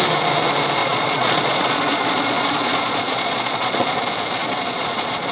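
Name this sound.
electric quad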